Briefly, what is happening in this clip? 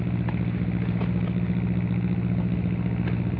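An engine running steadily at one constant speed, with the rush of fast-flowing seawater under it.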